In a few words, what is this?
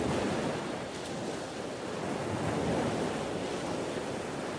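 ocean waves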